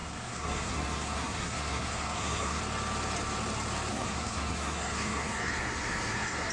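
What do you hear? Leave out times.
Farmtrac 60 Classic tractor's three-cylinder diesel engine running steadily under load, driving a GS rotavator through the soil.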